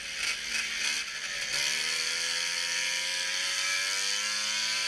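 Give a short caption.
Racing snowmobile's two-stroke engine at high revs over a steady hiss.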